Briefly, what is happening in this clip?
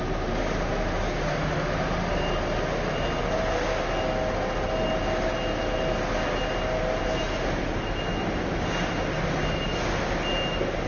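Steady mechanical rumble of heavy machinery at a harbour quay.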